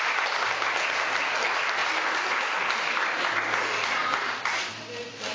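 Audience applauding, the applause dying away about four and a half seconds in.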